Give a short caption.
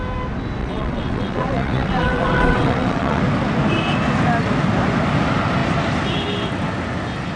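Congested road traffic: a steady drone of many engines and tyres.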